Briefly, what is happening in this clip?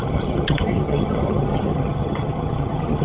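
Mercedes-Benz Citaro city bus idling at a standstill, a steady low engine rumble, with a few sharp clicks.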